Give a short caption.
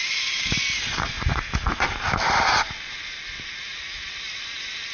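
Small electric motor of a Lego Technic 42025 cargo plane starting suddenly and running steadily with a whine, driving the propellers through the model's plastic gears.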